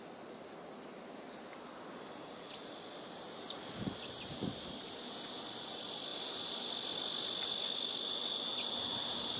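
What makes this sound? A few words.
insects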